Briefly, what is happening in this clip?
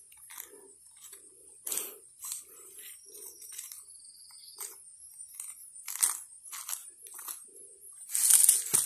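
Irregular crunching, cracking and tearing of rotten wood and dry leaf litter being broken apart by hand.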